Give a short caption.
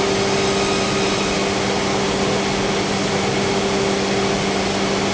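Freedom Machine Tool Patriot CNC router running: a steady hum, with whines that shift in pitch several times as the spindle and gantry move, and a few louder swells of hiss.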